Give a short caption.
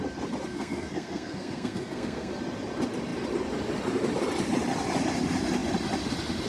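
Cars of a mixed freight train (boxcars, hoppers and tank cars) rolling past at a crossing: a steady rumble of steel wheels on the rails.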